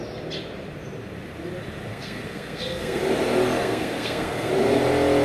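Motor vehicle engines passing by, swelling up twice, louder the second time near the end, over a steady traffic background. A few faint, short bird chirps come through.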